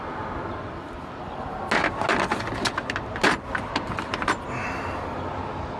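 Chrome sockets and a socket extension clinking against each other and the plastic tool case as they are handled. A cluster of sharp clicks and clacks runs for about two and a half seconds, with the loudest single clack near the middle.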